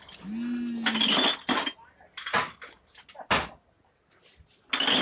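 Small metal tools and parts clinking and tapping on a hard surface during desoldering work, with the loudest clatter near the end. About half a second in there is also a short steady tone.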